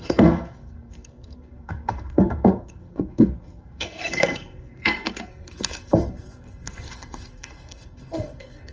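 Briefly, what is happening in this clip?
Glass mason jars handled and set down on a hard desktop: a series of knocks and clinks of glass.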